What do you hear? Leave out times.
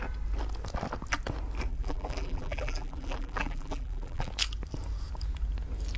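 Close-miked chewing, biting and lip smacks of someone eating sticky braised pork belly cubes: a steady stream of short, wet clicks over a low steady hum.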